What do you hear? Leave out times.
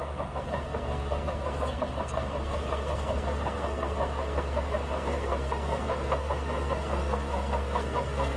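Heavy diesel engine of earthmoving machinery running steadily, with a fast, even firing rhythm.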